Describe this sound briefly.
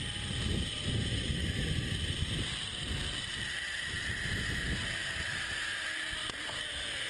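Zipline trolley pulleys running fast along the steel cable, with wind rushing over the microphone.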